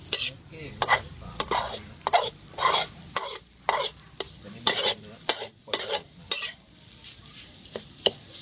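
Metal spatula scraping and stirring minced field-rat meat in a dry iron wok, roasting without oil: quick scrapes about two a second with a faint sizzle between them, pausing briefly near the end.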